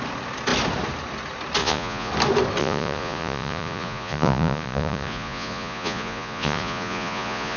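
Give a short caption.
A CCC garbage truck with an automated side-loader arm picks up recycling carts. The diesel engine runs and rises and falls in pitch as the hydraulic arm works, with repeated bangs and clatters as carts are lifted, shaken out into the hopper and set back down.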